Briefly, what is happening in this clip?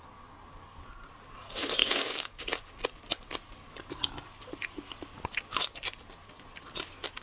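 Close-miked crunching and biting on pieces of raw marinated crab: shell and legs crack in many small sharp clicks as they are chewed and gnawed.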